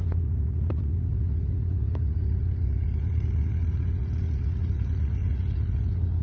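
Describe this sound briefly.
Loud, steady drone of a light aircraft's engine and propeller running, heard inside the cockpit of a 1967 Citabria 7GCAA.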